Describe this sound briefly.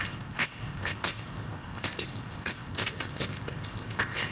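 Eggs frying in oil in a nonstick frying pan.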